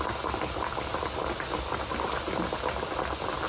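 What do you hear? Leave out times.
Sweet dough tikiyan frying in hot ghee and oil in an aluminium karahi: a steady crackling sizzle of bubbling fat.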